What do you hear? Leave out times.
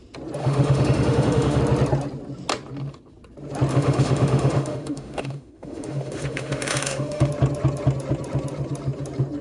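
Electric domestic sewing machine stitching through three layers of fabric and zipper.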